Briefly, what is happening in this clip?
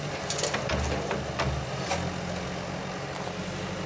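JCB telehandler's diesel engine running steadily as its bucket tips earth into a trailer.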